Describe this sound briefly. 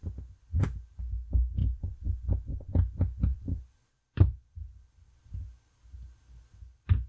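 Hand-work noise from a small screwdriver backing out the tiny screws on a soldering iron's cable connector: low thumps and rubbing against the bench, with many small metallic clicks and ticks.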